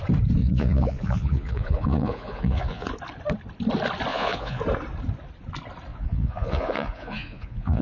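Shallow water splashing and sloshing against a small wooden boat as a man plunges his arms into the water beside the hull, with irregular knocks and thumps and a bigger splash about halfway through.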